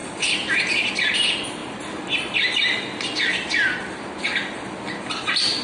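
Pet budgerigar chattering: a quick run of short chirps and falling warbled notes, then a single louder call near the end.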